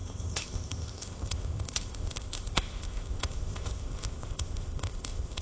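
Thick cashew-and-cream gravy cooking in an aluminium kadai: scattered sharp pops and crackles over a steady low rumble.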